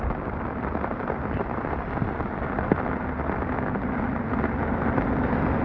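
Heavy rain pattering on an umbrella, a dense steady crackle of drops, with a low rumble building in the second half.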